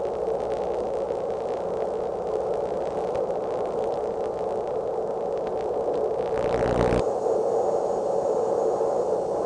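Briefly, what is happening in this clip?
Steady static hiss from an old videotape.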